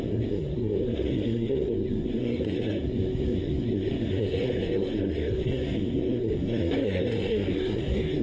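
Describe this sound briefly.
Freight train wagons rolling past on a narrow-gauge line: a steady low rumble of steel wheels on the rails, with no let-up as the container wagons go by.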